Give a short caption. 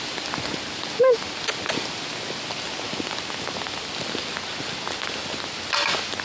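Steady rain falling on wet pavement and grass, with many single drops ticking.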